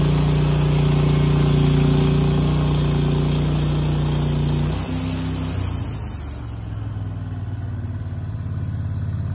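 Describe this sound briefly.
Wood-Mizer LT30 band sawmill running, its engine holding a steady note while the blade saws through a red oak log. The sound comes in three spliced stretches.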